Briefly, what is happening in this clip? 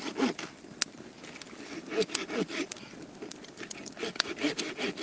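Wood campfire crackling, with a few sharper single pops standing out.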